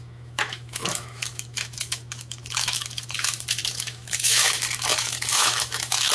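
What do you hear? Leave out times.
Card packaging being torn open and crinkled by hand, with a few light clicks from handling. The tearing comes in two stretches.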